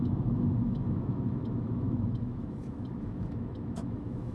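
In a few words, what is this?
car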